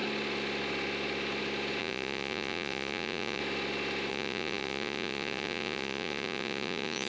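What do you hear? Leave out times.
Mercury 60 outboard running on flush muffs fed by a garden hose, held at about 2000 rpm in gear with a steady engine note.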